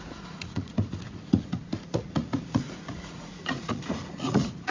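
A toy doll's feet tapped by hand along a dollhouse floor and down its stairs: a string of light taps, a short pause about three seconds in, then more taps, the last one the loudest.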